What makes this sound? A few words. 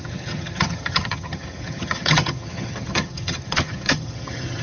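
pencil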